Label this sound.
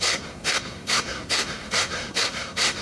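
breathing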